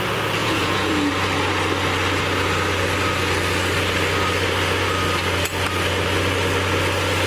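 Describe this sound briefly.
Heavy diesel engines of a LiuGong B160C crawler bulldozer and a tipping dump truck running steadily at work.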